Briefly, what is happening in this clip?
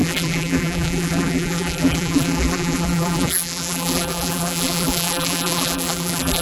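Steady drone of a fire engine's engine running its pump.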